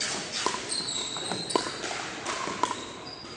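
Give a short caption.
Pickleball paddles striking a plastic pickleball back and forth in a rally.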